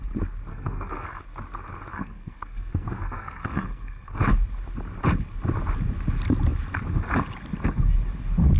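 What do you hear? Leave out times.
River water splashing and slapping against the nose of a stand-up paddleboard, with paddle strokes in the water.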